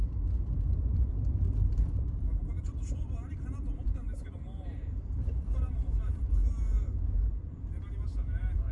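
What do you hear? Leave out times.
Steady low rumble inside a car's cabin, with a faint television broadcast, commentary included, playing through the car's audio system.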